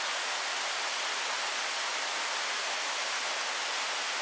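Steady rushing of a stream pouring over a small rocky cascade into a pool.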